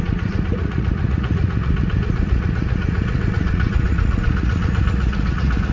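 The single-cylinder diesel engine of a two-wheel walking tractor running steadily, with an even, rapid chug.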